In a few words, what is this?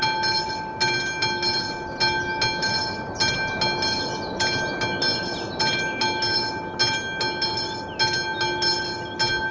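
level crossing bell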